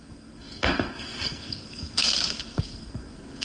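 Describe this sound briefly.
Plastic packet of seasoned laver (gim) crinkling as it is handled, in a few short sharp crackles.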